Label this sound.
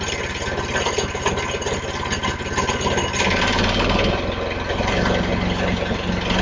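sawmill engine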